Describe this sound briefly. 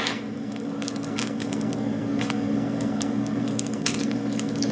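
Foil wrapper around a stack of trading cards crinkling and crackling as it is handled, slit open with a pen tip and peeled off, with a few louder snaps. A steady low hum runs underneath.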